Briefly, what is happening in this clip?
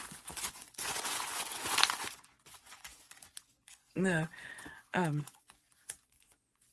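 Old paper bingo cards and a plastic zip-top bag of markers rustling and crinkling as they are handled in a cardboard game box. There are two long stretches of it.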